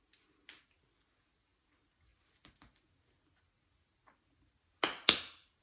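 Two sharp smacks of hands about a quarter second apart, a little over four and a half seconds in, made while signing in American Sign Language. Before them come a few faint taps and rustles of hands and clothing.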